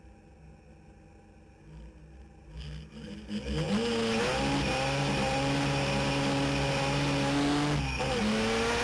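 Rotary engine of a single-seater hillclimb race car, heard from the cockpit. It runs quietly at first, then about three seconds in revs up hard and gets very loud as the car pulls away, holding high revs. Near the end its pitch drops and climbs again twice, like gear changes.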